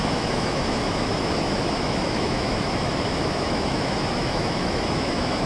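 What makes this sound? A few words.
river rapids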